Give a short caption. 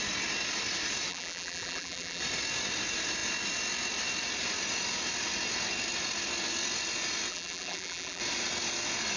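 Steady machinery noise from a railway track construction site where a diesel locomotive is shunting loaded flat wagons.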